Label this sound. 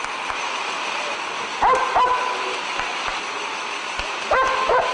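dog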